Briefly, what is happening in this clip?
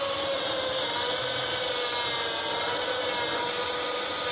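An electric power tool running under load, its whine wavering slightly in pitch.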